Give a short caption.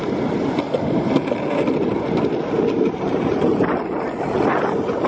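Longboard wheels rolling fast over a concrete sidewalk: a loud, steady rolling noise with occasional short clicks as the wheels cross the sidewalk seams.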